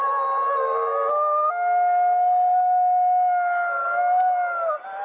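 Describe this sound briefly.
A chorus of many wolves howling together: several long held and gliding howls overlap at different pitches, rising and falling against each other.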